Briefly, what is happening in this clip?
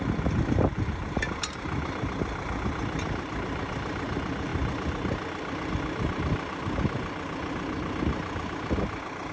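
Tractor engine idling steadily, with scattered sharp knocks now and then.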